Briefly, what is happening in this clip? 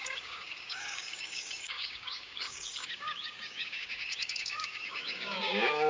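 Red deer stags roaring, the rutting call.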